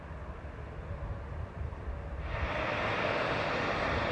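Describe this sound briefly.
Jet engines of an Embraer E195 airliner running loud and steady as it rolls along the runway close by, a whine over a heavy rush of engine noise.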